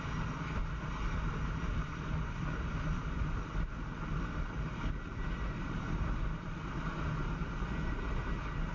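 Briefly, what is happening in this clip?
Helicopter hovering close overhead while lifting a steel pole section: steady engine and rotor noise with rushing wind.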